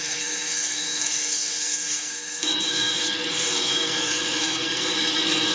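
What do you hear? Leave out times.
Sandpaper held by hand against a wooden baluster spinning on a wood lathe.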